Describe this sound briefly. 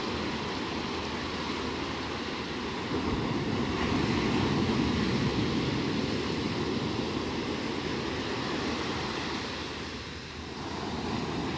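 Sea waves breaking and washing up a sandy beach.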